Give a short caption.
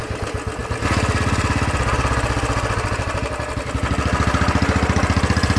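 Royal Enfield Bullet's single-cylinder engine running under way, with a quick, even beat of exhaust pulses.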